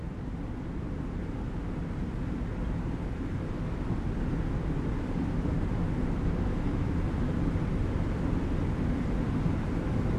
Pačkėnai, Lithuania, water pipe
soothing drone of water pipe